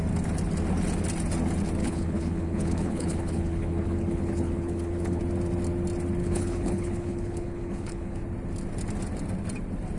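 Chevrolet car driving on a dirt road, heard from inside the cabin: a steady engine and tyre rumble with a faint hum that fades out near the end, and scattered small clicks and rattles.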